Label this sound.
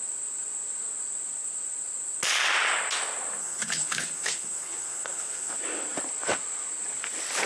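rifle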